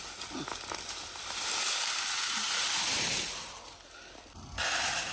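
Cut long grass and reed stalks rustling and swishing as a bundle is handled and spread on the ground, loudest from about one and a half to three and a half seconds in, with another short swish about four and a half seconds in.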